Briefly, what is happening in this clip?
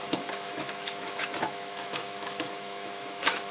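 Soldering iron and copper desoldering braid worked over a circuit-board pad to wick up old solder. There are a few small clicks and taps.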